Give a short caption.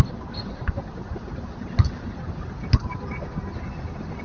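A handful of short, sharp thuds at uneven intervals, a few of them much louder than the rest, over a faint steady outdoor hiss.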